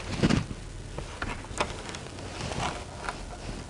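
A few soft knocks and clicks of handling while a welder gets into position: a low thump about half a second in and a sharp click near the middle, with no welding arc running.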